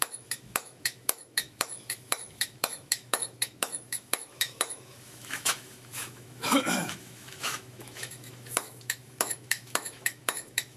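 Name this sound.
stone chisel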